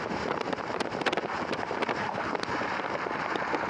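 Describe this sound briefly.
Loud, steady tyre and road noise from a car driving on a freeway connector ramp, heard inside the cabin, with faint scattered clicks through it.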